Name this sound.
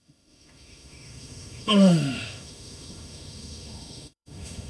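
outdoor ambience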